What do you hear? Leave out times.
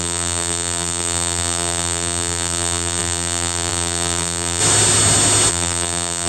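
Machining-centre spindle spinning a XEBEC ceramic-fibre deburring brush inside the bore of a cross-drilled cylindrical metal workpiece: a steady whine with high tones over a continuous whirring hiss, as the brush deburrs the cross-hole edges and polishes the bore.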